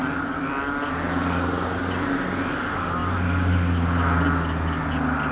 San Francisco, Biñan, Laguna, Filippinerna - Biñan Palakang Bukid #2
After som heavy rain in the evening before, there is full activity of the frogs in the field nearby still in the morning after! I belive several hundreds of them in chorus, accompanied by morning commuting on the nearby Halang Rd with tricycles, cars and motorcycles. Palakang bukid is the filipino name of this frog.